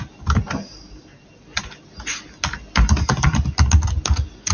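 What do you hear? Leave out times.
Typing on a computer keyboard.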